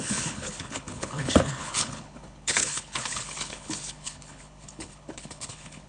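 Cardboard shipping box being opened by hand: the flaps pulled back and the paper inside rustled and crinkled, with a dull thump about one and a half seconds in.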